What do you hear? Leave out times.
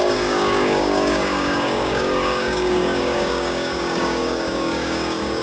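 Beyblade Burst top on the jagged Destroy (Ds) attack driver, launched flat, spinning and travelling around the plastic stadium floor.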